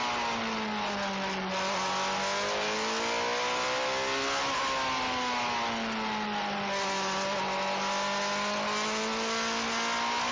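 Suzuki GSX-R sport bike engine running under load through bends, its pitch falling and rising in slow swells as the revs come off and build again, then stepping up suddenly near the end. A steady rush of wind noise runs under the engine.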